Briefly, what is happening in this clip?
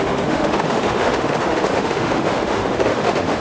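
Fast patrol boat running at speed on open water: a steady rushing, crackling noise of hull spray and wind buffeting the microphone, with no clear engine tone.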